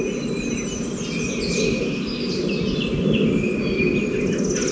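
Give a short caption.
Morning birdsong from several wild songbirds: many short chirps and phrases overlapping.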